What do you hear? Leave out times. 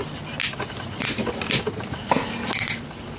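Irregular clicks and knocks of hard plastic parts as a large Transformers Studio Series Leader Class Jetfire action figure is handled and its limbs and joints repositioned.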